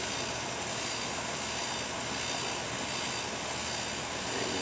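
Outdoor air-conditioner condensing unit running under power: a steady hum from the compressor with the rush of the condenser fan, unchanging throughout.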